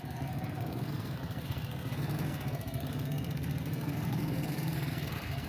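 A motor vehicle engine idling steadily close by, with faint voices in the background.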